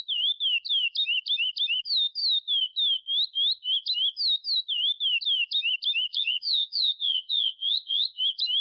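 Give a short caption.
Curió (chestnut-bellied seed finch) singing.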